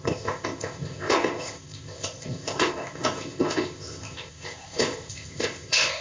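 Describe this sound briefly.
Irregular small clicks, clinks and knocks of a hand screwdriver and screws being handled and fitted.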